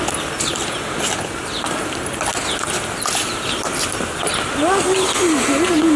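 Woodland ambience with small birds giving short high chirps, and a dove cooing in a wavering low tone from about four and a half seconds in. Scattered light taps of footsteps on a dirt path.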